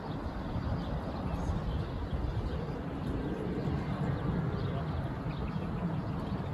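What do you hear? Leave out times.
Distant town and countryside ambience heard from high above.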